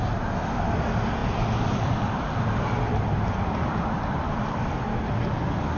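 Steady road traffic running across the bridge, an even rush of noise with a low engine hum underneath.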